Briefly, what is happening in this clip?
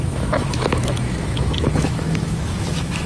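Several cats eating from a roasted chicken carcass: chewing and tearing at the meat.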